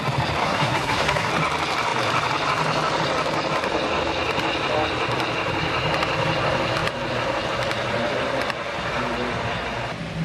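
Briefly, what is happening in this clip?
Model train cars rolling past on the layout track, a steady rumble with a few sharp clicks, over a murmur of indistinct voices in the room.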